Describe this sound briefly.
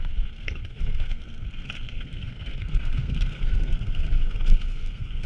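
Raw onboard sound of a mountain bike descending a rocky, stony trail: wind buffeting the camera microphone with a heavy rumble, tyres hissing and crunching over gravel, and frequent sharp knocks and rattles from the bike over bumps.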